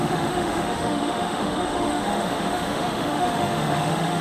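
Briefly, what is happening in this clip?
DGI 250 wide-format solvent inkjet printer running mid-print.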